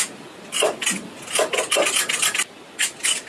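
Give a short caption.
A paper ice cream tub being handled and opened.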